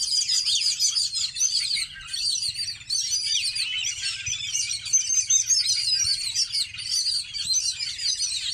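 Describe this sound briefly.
Many small birds chirping and twittering at once in a dense, continuous chorus.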